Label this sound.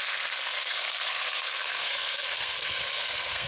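frying fish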